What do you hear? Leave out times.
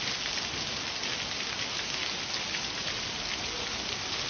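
Heavy rain falling steadily, with water pouring off the edge of a tiled roof.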